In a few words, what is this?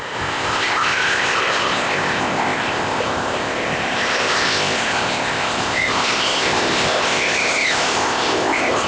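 waves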